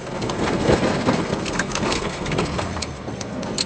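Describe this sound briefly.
Pickup truck plowing snow, heard from inside the cab: the engine runs low and steady under scraping and rattling, with scattered knocks and bumps.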